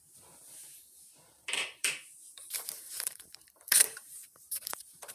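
Handling noise from a phone camera being picked up and moved: a quiet start, then irregular knocks, scrapes and rustles from about one and a half seconds in, the loudest knock a little past the middle.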